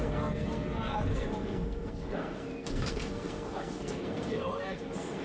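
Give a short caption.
Inside a tram driver's cab as the tram pulls away from a stop: a low rumble with a steady thin humming tone, and faint voices on and off.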